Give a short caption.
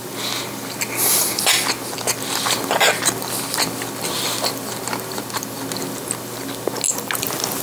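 A man chewing and biting mouthfuls of chicken and rice close to a clip-on microphone, with a few short clicks and knocks along the way. A faint steady hum lies underneath.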